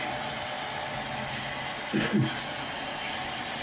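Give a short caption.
HO-scale model freight train running steadily across a layout bridge, a low even hum of motor and wheels on track.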